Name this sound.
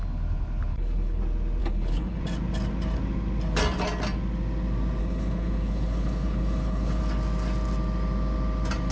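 excavator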